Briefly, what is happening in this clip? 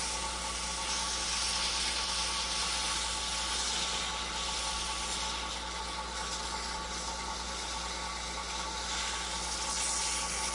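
Sandpaper hissing against a wooden pen blank spinning on a wood lathe's mandrel, with the lathe motor humming steadily underneath.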